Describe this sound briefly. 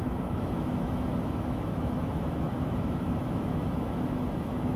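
Steady cabin noise of an Embraer ERJ-145 regional jet in flight after takeoff: the rush of air and the hum of its two rear-mounted Rolls-Royce AE 3007 turbofans, with a steady low drone.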